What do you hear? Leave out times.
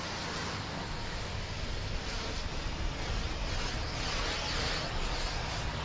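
Pressure washer at work.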